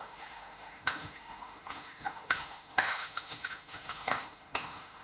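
A metal spoon stirring and scraping in a steel kadai, with a string of sharp scrapes and clinks about every half second to a second from a second in. Under it a faint sizzle of mustard seeds, urad dal and dried red chillies frying in hot oil for a tempering.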